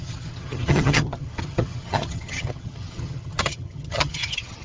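Car keys jangling and clicking inside a parked car, over the low hum of the idling engine, which drops away right at the end.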